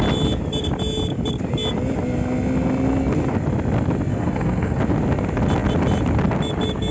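Motorcycle riding along a road: wind buffeting the microphone over the running engine. Short high beeps come and go near the start and again near the end.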